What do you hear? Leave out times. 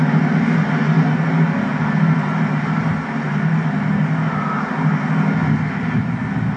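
A Thames Turbo diesel multiple unit running past on the far track.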